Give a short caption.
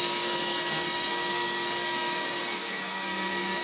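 CNC router spindle whining steadily as its bit clears the background around raised lettering in a cedar board, over the rush of a dust collector.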